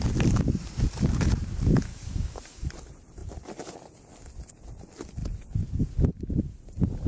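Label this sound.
wind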